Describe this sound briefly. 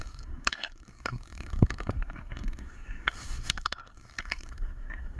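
Conventional fishing reel being cranked by hand, its handle and gears giving off irregular clicks and knocks over a low rumble.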